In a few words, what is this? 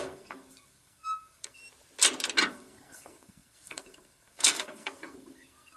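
tractor engine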